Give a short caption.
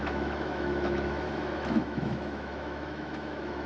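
Excavator running a hydraulic swing shear, its engine and hydraulics giving a steady drone and whine, while the shear's jaws crunch and clank on scrap car metal in bursts.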